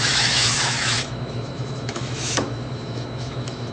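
A tool scraping and wiping leftover buttercream off the edge of a cake board: a rough rubbing noise that stops a little over a second in, then only faint handling sounds.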